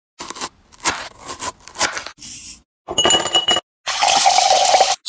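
A run of close-miked kitchen sounds: scrapes and clicks of a knife, then a ringing clink and ice clattering into a glass for about a second near the end.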